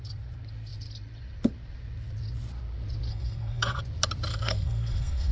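Light metallic clinks of hand tools, with a single sharp knock about one and a half seconds in and a quick cluster of clinks around three and a half seconds in, over a steady low rumble.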